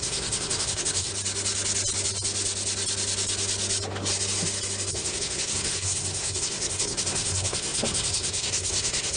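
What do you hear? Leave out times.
A small electric router runs with a steady high whine, sagging slightly for a moment.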